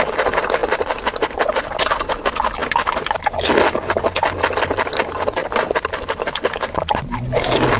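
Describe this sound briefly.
Close-up eating of pani puri (golgappa): crisp hollow puri shells crunching and wet chewing, heard as dense crackling clicks with swells of noise.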